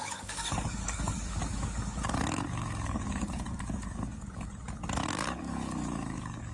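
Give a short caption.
Customised 1998 Harley-Davidson Softail Heritage's Evolution V-twin being started.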